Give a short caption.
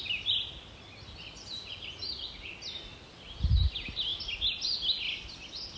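Many small birds chirping and twittering continuously.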